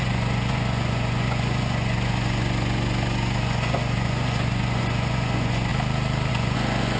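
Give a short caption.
Firewood processor's engine running steadily, its note shifting in repeated cycles as the machine takes load while working logs.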